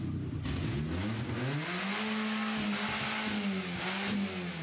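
Hyundai Accent's four-cylinder engine revving: after a brief low rumble, the pitch climbs over about a second, holds high for a couple of seconds with a short dip, then drops near the end.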